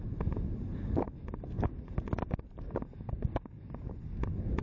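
Wind rushing over the camera microphone while sliding downhill, mixed with irregular scraping and clattering of skis or board over slushy, uneven snow.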